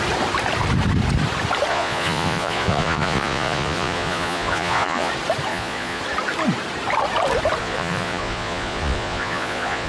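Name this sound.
water splashing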